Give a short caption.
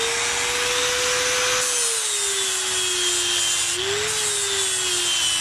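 Angle grinder with an abrasive disc grinding water buffalo horn.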